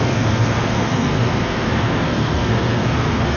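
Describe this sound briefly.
Steady background hiss with a low hum, with no distinct events.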